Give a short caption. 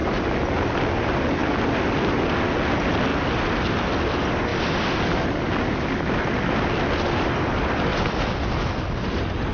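2003 Yamaha XT225's single-cylinder four-stroke engine running steadily under way, buried in loud, steady wind rush on the action-camera microphone.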